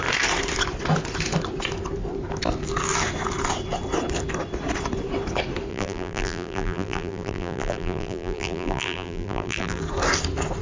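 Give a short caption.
Close-miked biting and chewing of mutton curry and luchi by hand.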